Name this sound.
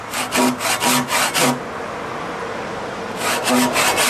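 hand saw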